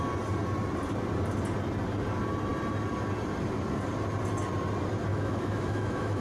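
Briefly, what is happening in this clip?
Steady drone of factory machinery with a low hum, unchanging throughout, and a few faint high ticks.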